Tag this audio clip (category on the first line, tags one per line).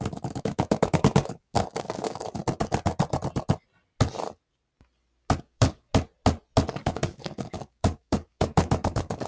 Sound effects > Objects / House appliances
keyboard
keyboard-smash
keyboardsmash
smash